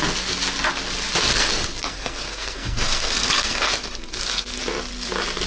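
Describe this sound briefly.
A bag crinkling and rustling in irregular bursts as a toy mallet is pulled out of it.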